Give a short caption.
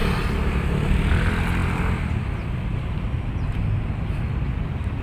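A motor scooter passing by on the road.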